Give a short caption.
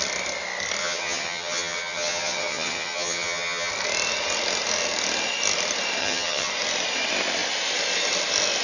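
Electric hand mixer running steadily, its beaters churning a block of cream cheese in a glass bowl to soften it. A continuous motor whine that wavers slightly in pitch.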